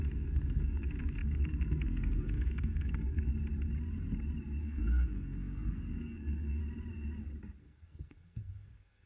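Motorcycle engine running with a steady low rumble, then cut off abruptly about seven seconds in, leaving only a few faint knocks.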